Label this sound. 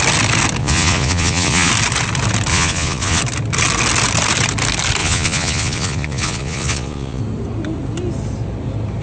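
plastic bag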